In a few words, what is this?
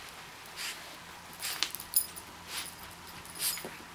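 dog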